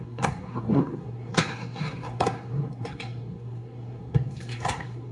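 Canned diced tomatoes being tipped and scraped out of a tin can into a plastic blender cup: a run of irregular clinks and knocks of the can and utensil against the cup, over a low steady hum.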